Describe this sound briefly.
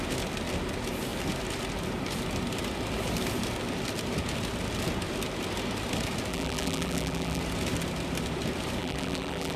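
Steady road noise inside a Subaru's cabin at highway speed in the rain: tyres on the wet road surface and rain on the windshield, with a faint low hum underneath.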